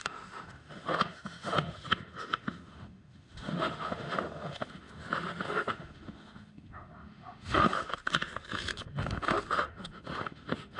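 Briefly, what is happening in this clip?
Handling noise as the camera is picked up and set down again on the metal table.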